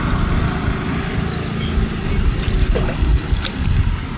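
Water sloshing and splashing as a man wades and works a round wire-mesh basket fish trap (keman) in shallow pond water, with short sharp splashes in the second half. A low wind rumble on the microphone runs underneath.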